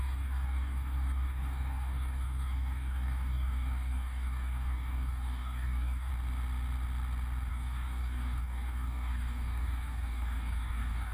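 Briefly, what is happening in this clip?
Yak-52's nine-cylinder Vedeneyev M-14P radial engine and propeller running steadily, a deep drone with airflow noise, heard from inside the canopied cockpit during the final approach and landing.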